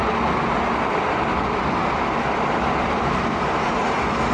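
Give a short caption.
N700-series Shinkansen train running past.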